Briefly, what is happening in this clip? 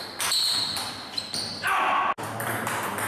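Table tennis rally: the ball clicking off the bats and bouncing on the table in quick succession, each hit a sharp click with a short ringing ping.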